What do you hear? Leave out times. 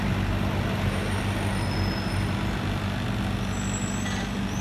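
Diesel engine of a Kubota mini excavator running steadily at idle, a low even hum.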